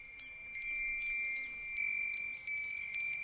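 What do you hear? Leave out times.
Several Japanese wind chimes (fūrin) ringing in the breeze. Their clappers strike over and over in quick, irregular tinkles, and the ringing tones carry on without a break.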